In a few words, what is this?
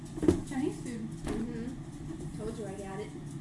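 door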